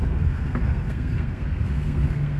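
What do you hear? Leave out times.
Mercedes-Benz O500U city bus under way, heard from inside the cabin.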